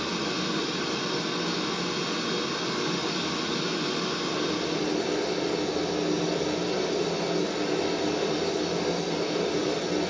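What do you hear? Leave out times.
A few short scrapes and clinks of a firebrick being set at a forge opening.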